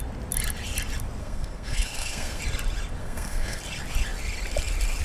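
Spinning reel being cranked as a hooked bass is reeled in toward the bank, under heavy wind noise on the microphone.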